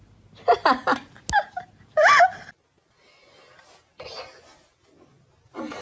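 A person's voice making short, high-pitched exclamations, then two breathy gasps. A sharp click comes about a second in.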